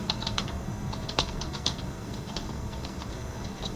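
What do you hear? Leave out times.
Typing on a computer keyboard: quick, irregular keystrokes over a faint steady hum.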